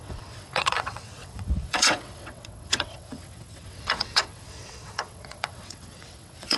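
Hand wrenches clinking and clicking as they are handled and fitted to the fuel pump fittings. There are a handful of separate sharp metal knocks spread out, with the loudest pair near the end.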